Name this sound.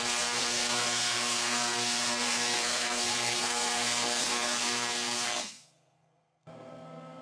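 Tesla coil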